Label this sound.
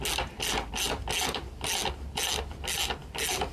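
ratchet wrench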